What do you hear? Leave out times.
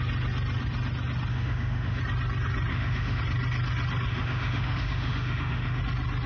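WDG4G diesel-electric locomotive's engine drones steadily as it hauls a fully loaded goods train, with the wagons rumbling across the bridge.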